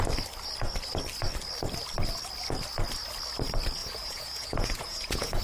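Footsteps of two people walking on hard ground, a run of sharp knocks about two to three a second. Crickets chirp steadily in the background.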